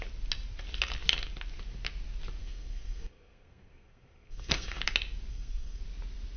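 Paper rustling and crinkling as an envelope is opened and a folded letter is pulled out and unfolded: a run of crisp rustles, a sudden drop to near silence about three seconds in, then two more short bursts of paper handling.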